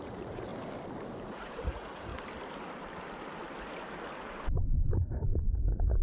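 Steady rushing of a stream for about five seconds. Then a louder, muffled low rumble with a few knocks as the camera goes under the water, which cuts off suddenly.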